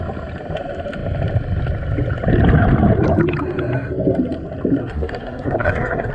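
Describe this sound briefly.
Scuba diver's breathing through a regulator, heard from an underwater camera.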